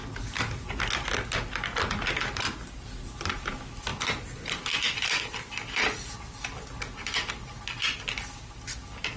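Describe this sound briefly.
Irregular light clicks and taps of small hard parts being handled, in quick clusters with short pauses between them.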